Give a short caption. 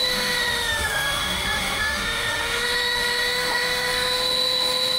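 Electric meat grinder's motor starting up and running with a steady whine as it grinds meat and pork fat.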